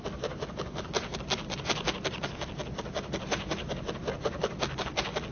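A barbed felting needle jabbing again and again through wool roving into a foam block: a quick, even series of soft pokes, about five or six a second. It is felting the loose wool into a flat sheet.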